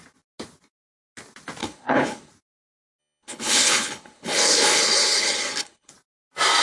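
A person breathing deeply and audibly. A sharp, short intake of breath comes about two seconds in, then three long, loud breaths, each longer than the one before.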